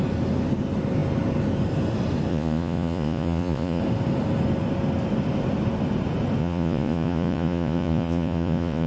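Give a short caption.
Jet airliner cabin noise in flight, heard from a window seat over the wing: a steady, unbroken low roar of the engines and airflow, with a thin steady hum above it.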